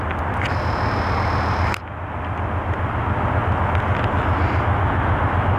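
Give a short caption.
Canadian Pacific freight diesel locomotives running: a deep rumble with an even engine pulse.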